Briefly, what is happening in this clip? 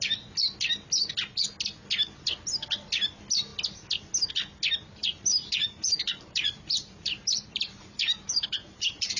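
Long-tailed shrike (cendet) singing: a fast, continuous run of short, sharp high chirps, broken a few times by brief rapid trills.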